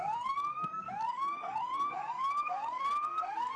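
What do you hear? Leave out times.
Emergency-vehicle siren in fast yelp mode.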